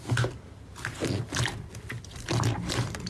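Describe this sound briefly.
Hands squeezing, pressing and kneading slime, making sticky crackles and pops of air pockets in a run of short clips.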